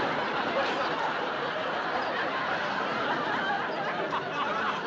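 Studio audience laughing, a steady spell of many people laughing together.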